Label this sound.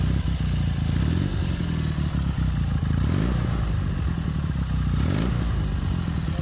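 motorcycle engine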